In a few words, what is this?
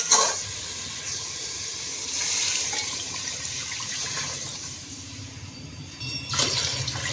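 stirring pot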